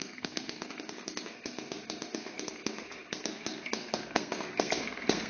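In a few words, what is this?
small engine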